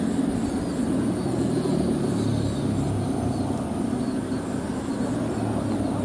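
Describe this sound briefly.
Steady droning hum of a Balinese bebean kite's bamboo bow hummer (guangan), its strung ribbon vibrating in the wind as the kite flies.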